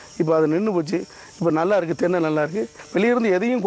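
A man's voice in several drawn-out phrases, each under a second long, with short pauses between them.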